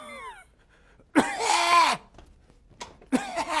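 A man's comic vocal noises, three strained cough-like groans, each falling in pitch. The middle one is the loudest and longest.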